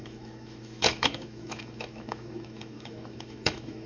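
Sharp plastic clicks and taps, about six spread unevenly, from handling a hobby-grade RC transmitter as its battery cover is slid back into place.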